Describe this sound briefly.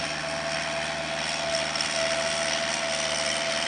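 Kubota L5018VN tractor's four-cylinder diesel engine running under load while its rear rotary tiller churns through grass and soil.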